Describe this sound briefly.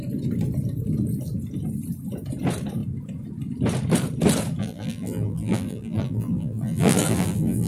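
A trishaw rolling along a dirt forest track.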